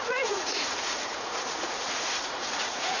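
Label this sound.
snow digging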